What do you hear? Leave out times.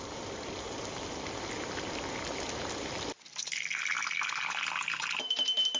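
Sound-designed water.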